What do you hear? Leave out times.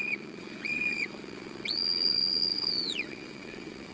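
Sheepdog handler's whistle commands.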